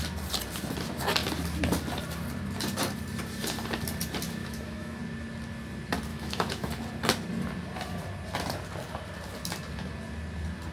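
Cardboard shoe box being handled and opened by hand, with scattered scrapes, taps and paper rustles over a faint steady low hum.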